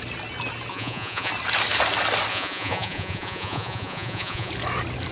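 Water jets of a dog splash pad spraying and splashing onto the water in the pad and the grass around it: a steady hiss of falling water that swells a little about one and a half seconds in.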